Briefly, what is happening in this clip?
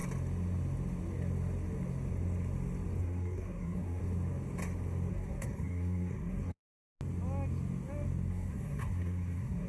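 A motor running steadily with a low, evenly pulsing drone throughout, with a few sharp clicks over it.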